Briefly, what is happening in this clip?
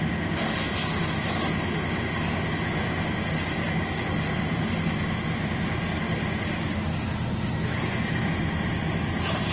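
A large engine running at a steady speed.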